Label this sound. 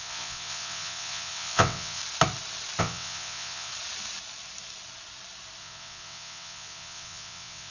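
frying vegetables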